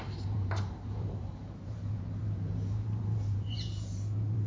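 A low steady motor hum that stops near the end, with a single sharp tap of chalk on the blackboard about half a second in.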